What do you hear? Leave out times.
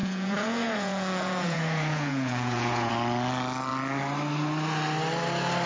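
Bilcross race car engines revving hard, their pitch rising and falling as the cars slide through a corner, with tyres squealing.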